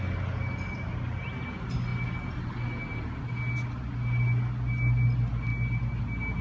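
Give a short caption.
A vehicle's reversing alarm beeping at one high pitch.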